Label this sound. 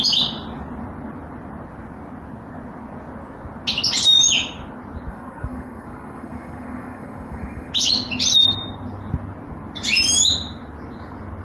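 goldfinch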